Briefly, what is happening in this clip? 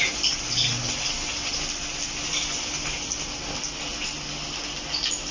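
Mushroom and cabbage batter fritters deep-frying in hot oil.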